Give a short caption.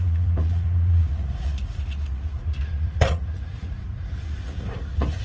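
A few sharp clicks and knocks of metal parts and tools being handled under a car during steering rack work.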